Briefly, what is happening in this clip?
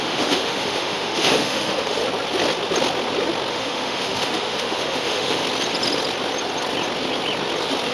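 Cabin noise on the upper deck of an Alexander Dennis Enviro400 double-decker bus on the move, sped up fourfold: a dense, steady rush with frequent sharp rattles and knocks.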